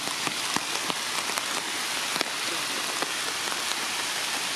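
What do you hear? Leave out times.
Steady rain falling on leaves: an even hiss with scattered single drops heard above it.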